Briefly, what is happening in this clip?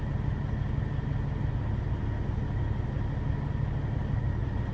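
Caterpillar 3406B inline-six diesel in a truck.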